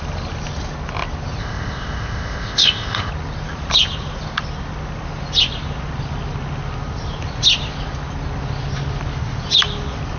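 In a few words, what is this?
sparrow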